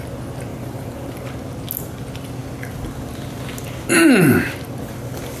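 A man quietly chewing a mouthful of cheesy pasta, then about four seconds in a short loud approving hum, 'mmm', that falls steeply in pitch.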